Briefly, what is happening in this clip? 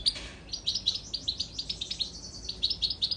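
Himalayan (grey-crowned) goldfinch singing.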